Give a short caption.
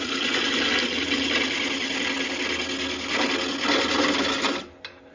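A gouge cutting a spinning birch log on a wood lathe makes a loud, steady, rough shearing noise over the lathe's steady hum.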